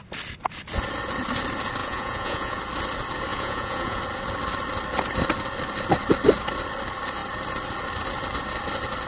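Wood lathe switched on about half a second in, then running at a steady speed with an even motor hum and whine made of several steady tones, while a cloth is held against the inside of the spinning burl bowl to polish it. A few soft knocks sound about midway.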